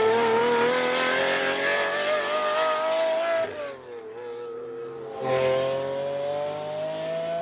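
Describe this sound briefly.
Lamborghini Aventador V12 accelerating, its pitch climbing and dropping back at each upshift before it eases off.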